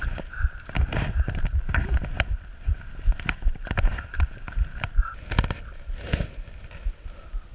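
Mountain bike rolling fast over a gravel trail: tyres on loose gravel, with a dense run of clicks, rattles and knocks from the chain and frame over bumps, and low thumps. A steady high whir runs under it and fades near the end as the bike slows and stops.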